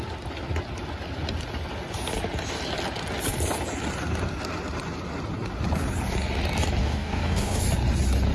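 Heavy downpour falling onto a flooded road, a steady wash of rain on standing water, with a low rumble that grows louder from about five and a half seconds in.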